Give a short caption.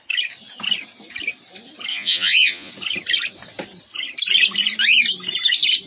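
Budgerigars, a cockatiel and a lovebird kept together in a cage, chattering and chirping continually in sharp high calls over a lower warbling, with short flutters and clicks in between.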